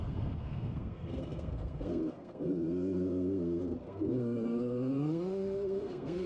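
Single-cylinder two-stroke Yamaha YZ85 engine driving a quad. It revs up with a rising note about halfway through, drops off briefly, then climbs again and holds a steady high note.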